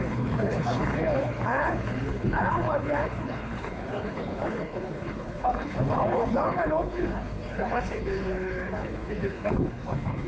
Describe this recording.
unterhaltung, französisch, herberge, restaurant, hütte